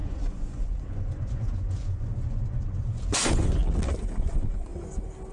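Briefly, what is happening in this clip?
Steady road and engine rumble inside a dashcam car.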